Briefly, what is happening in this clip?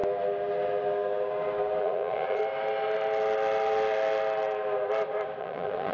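Victorian Railways R class steam locomotive whistle held almost continuously, a chord of several steady notes that wavers slightly in pitch and dips briefly a few times.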